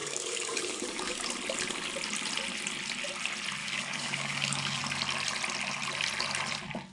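Water running from a tap in a steady stream, starting abruptly and fading out about six and a half seconds in.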